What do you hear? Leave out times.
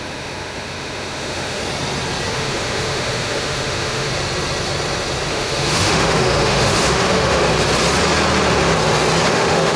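Chevrolet 305 small-block V8 with an Edelbrock carburetor idling, its throttle blipped by hand at the carburetor linkage. The engine revs up and falls back to idle in three spells.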